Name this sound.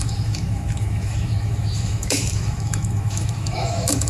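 background noise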